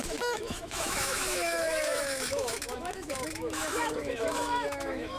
New Years, yelling, noisemakers, count down, distorted CEDARWOOD Lake Muskoka, 000101
New Years Eve countdown, outside, cold, small crowd (1999/2000). MiniDisc recorder with Sony ECM-DS70P.